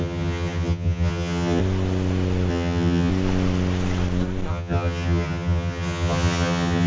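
A boat engine running at a steady, unchanging pitch close by, with the hum dropping out briefly twice, over waves washing on the shore.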